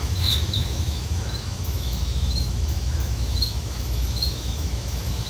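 1985 Hunter Original ceiling fan's oil-bath motor running with a steady low hum. Short high chirps repeat roughly every second over it.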